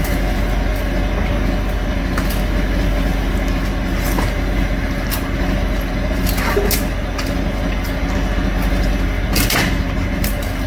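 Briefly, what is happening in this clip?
Engine of heavy demolition machinery running steadily, with scattered sharp knocks and cracks from the work.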